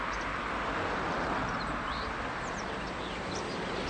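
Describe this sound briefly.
Double-decker city bus driving past on a street, its engine and road noise steady.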